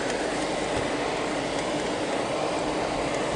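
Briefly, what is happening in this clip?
Steady running noise of a car driving slowly over a rough dirt and stone track, heard from inside the cabin: engine hum and tyre rumble with a few faint knocks.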